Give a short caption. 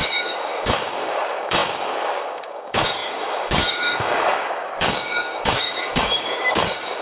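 Pistol fired in a rapid string at steel plates.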